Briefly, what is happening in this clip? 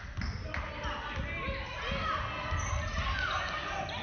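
A basketball bouncing and dribbling on a hardwood gym floor, echoing in the hall, over spectators' and players' voices calling out.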